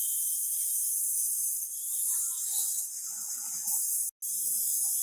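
Hand file scraping across a forged steel axe head: a steady high rasping hiss that drops out for an instant about three and a half seconds in.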